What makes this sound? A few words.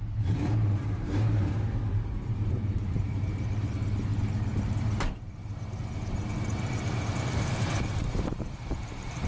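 truck engine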